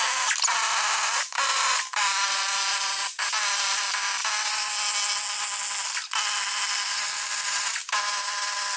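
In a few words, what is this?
impact wrench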